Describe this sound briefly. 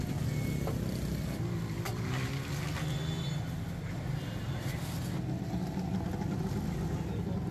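Steady low engine hum of roadside traffic.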